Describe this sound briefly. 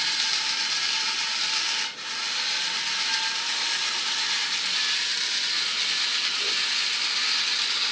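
Small electric can opener running continuously, its motor and gears whining and grinding steadily as it works around a can, with a few brief dips in the sound.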